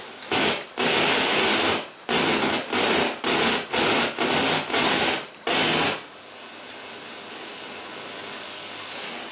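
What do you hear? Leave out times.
Rigonda Symphony radio being tuned by hand across the band.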